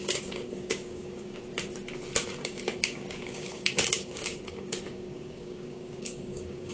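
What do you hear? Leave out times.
Crinkling and rustling of a plastic soap pouch being handled and opened.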